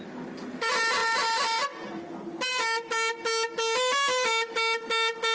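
Mahindra truck's newly fitted air pressure horn sounding. A one-second burst of quickly alternating notes comes about half a second in, then a longer run of stepped notes, broken by short gaps, plays a tune through the last three seconds.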